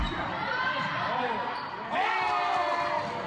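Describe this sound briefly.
Live sound of a basketball game in a school gym: the ball bouncing on the hardwood court and players and spectators calling out.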